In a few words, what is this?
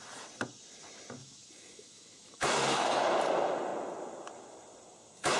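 pistol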